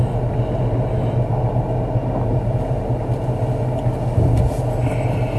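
Dodge Charger Daytona's engine running steadily, heard from inside the cabin as a low, even hum.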